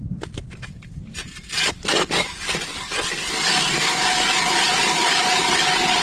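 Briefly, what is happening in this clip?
Hand-cranked ice auger boring into pond ice, its steel blades scraping and grinding through slush into solid ice. A short burst of grinding, a rougher stretch with a few knocks.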